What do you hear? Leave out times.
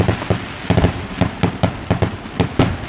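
Aerial firework shells bursting in a rapid string of sharp pops and bangs.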